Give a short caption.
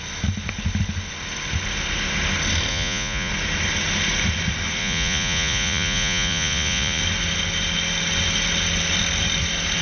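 Racing kart's engine running at speed, its pitch drifting slightly up and down through the lap, over a heavy, fluctuating low rumble.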